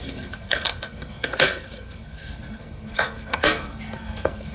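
Sharp plastic clicks and snaps from a Eufy X8 Hybrid robot vacuum's dustbin as its filter is pressed into place and the lid is shut. There are about five clicks, the loudest about one and a half seconds in and about three and a half seconds in.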